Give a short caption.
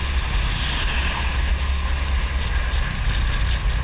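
Wind rushing over the microphone of a moving motorbike, with a steady low engine and road rumble underneath.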